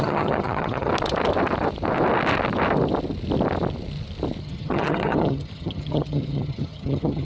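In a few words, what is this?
wind noise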